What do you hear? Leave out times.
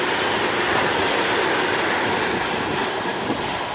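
Loaded freight wagons rolling past close by: a steady rumble and clatter of wheels on the rails.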